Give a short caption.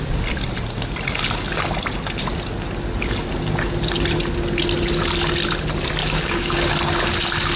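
Cast net being hauled in by hand and lifted out of the water: faint small splashes, trickling and dripping water, heard as scattered light crackles.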